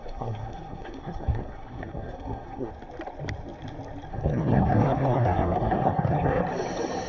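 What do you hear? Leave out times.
Scuba diver breathing underwater through a regulator.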